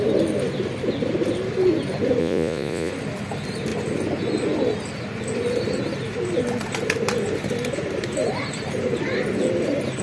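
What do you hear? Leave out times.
A flock of domestic pigeons cooing continuously, many birds overlapping one another into a steady low burble.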